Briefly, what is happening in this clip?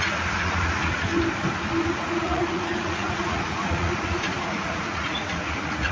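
Inside an MSRTC state-transport bus: the engine and road rumble run steadily with a faint steady whine, and loose body parts give short rattles, as the bus goes down a long descent.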